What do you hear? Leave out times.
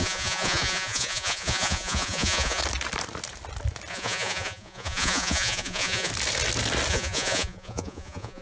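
Plastic wrappers on packs of Kanekalon braiding hair crinkling and rustling as they are handled, with many sharp crackles.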